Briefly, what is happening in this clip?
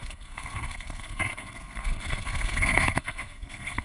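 Mountain bike running fast down a dirt and gravel trail: a continuous rough rumble of tyres over loose stones, with frequent knocks and rattles from the bike over bumps and wind on the action camera's microphone.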